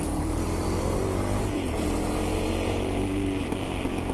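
ATV engine accelerating hard. Its pitch climbs, drops suddenly about one and a half seconds in at a gear change, climbs again and then holds steady near the end.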